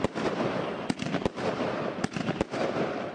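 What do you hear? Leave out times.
Eurostar Heavy Nutcase firework cake firing shot after shot, its bursts packed with dense crackling and sharp pops.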